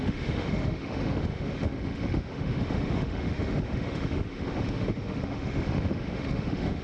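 Motorcycle engine running at a steady cruising speed, mixed with heavy wind rush on the bike-mounted camera's microphone.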